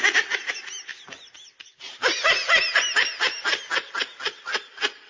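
A person laughing in rapid, high-pitched ha-ha pulses: one run that fades out, a short pause, then a longer run that tapers off near the end.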